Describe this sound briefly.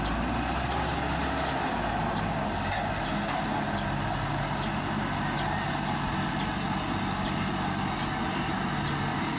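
Compact wheel loader's diesel engine working under load as it pushes a pile of dirt, the engine note rising and falling with the effort, with a few sharp knocks.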